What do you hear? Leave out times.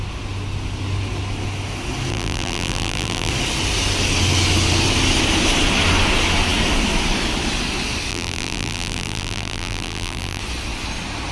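School bus driving past close by on a rain-wet road, its engine running and its tyres hissing through the water.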